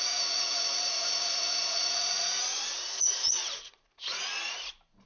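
Bosch GSB 12V-30 12-volt brushless cordless drill in low gear, boring a 14 mm hole in hard walnut: a steady motor whine under load. It stops a little before four seconds in with a couple of sharp clicks, then gives a short second spin about half a second later. At low speed the bit cuts through without trouble.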